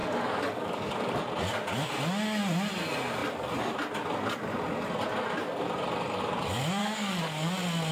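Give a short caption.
Motor-driven log splitter running steadily.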